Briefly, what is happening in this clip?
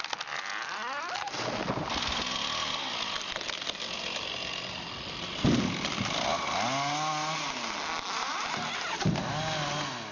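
Gasoline chainsaw running and cutting, revving up and falling back again and again, so its pitch rises and drops several times.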